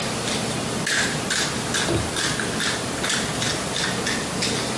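Light, irregular metallic clicks and ticks, about two or three a second, as a small metal fitting is handled and spun loose by hand.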